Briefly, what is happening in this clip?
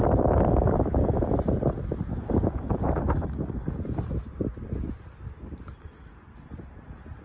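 Wind buffeting the microphone outdoors.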